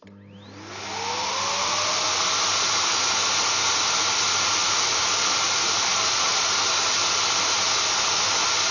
Sound effects > Objects / House appliances
250726 - Vacuum cleaner - Philips PowerPro 7000 series - Vacuum cleaner 1m away highest setting (focus on all elements)
7000, aspirateur, cleaner, FR-AV2, Hypercardioid, MKE-600, MKE600, Powerpro, Powerpro-7000-series, Sennheiser, Shotgun-mic, Shotgun-microphone, Single-mic-mono, Tascam, Vacum, vacuum, vacuum-cleaner